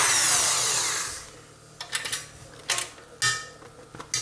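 KitchenAid stand mixer whipping egg whites at high speed is switched off, its motor and whisk winding down with a falling whine over about a second and a half. Then come several sharp metal clicks and knocks as the head is tilted up and the wire whisk is taken out of the stainless steel bowl.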